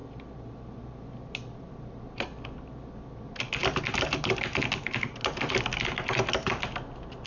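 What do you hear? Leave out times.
Typing on a computer keyboard: a short quick burst of keystrokes, a few single key presses.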